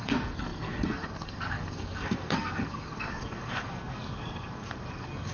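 A few sharp knocks, irregularly spaced, the loudest about a third of a second in, over a steady low hum.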